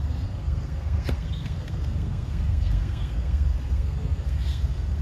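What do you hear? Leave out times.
Outdoor ambience: a steady low rumble with scattered short, high chirps.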